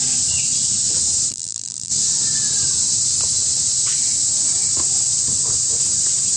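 Steady high-pitched insect chorus, with a few faint bird chirps.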